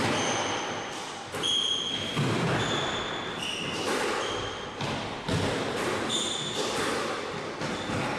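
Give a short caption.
A squash rally: the ball is struck by rackets and hits the court walls again and again, with athletic shoes squeaking on the wooden court floor in short high squeals.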